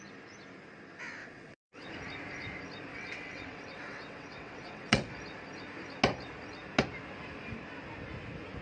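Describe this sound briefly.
Crows cawing and small birds chirping.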